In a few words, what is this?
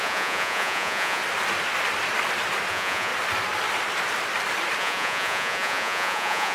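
audience applause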